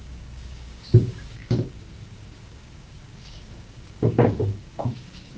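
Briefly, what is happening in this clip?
Metal coffee pots and a lid knocking on a wooden tabletop as they are handled and set down.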